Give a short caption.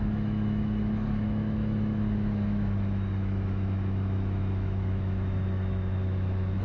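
BMW E36 track car's engine heard from inside its stripped, caged cabin at speed.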